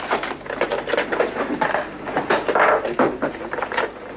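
Metal clicks and knocks as the latch and lid of a pigeon racing clock are worked open by hand.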